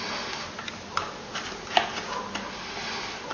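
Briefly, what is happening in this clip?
Playing cards and a cardboard card box being handled close up: faint paper rustling.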